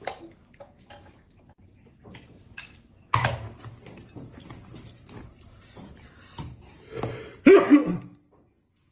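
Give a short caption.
Bowls and plates clattering and chopsticks clicking as dishes of noodles are picked up and gathered from the table.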